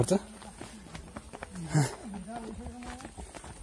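Voices of people walking outdoors: a man's voice at the very start, a short falling call about two seconds in, then faint talking, over light footsteps on a dirt path.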